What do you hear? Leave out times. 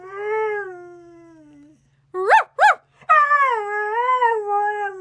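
Husky howling: a long wavering howl that slides down in pitch.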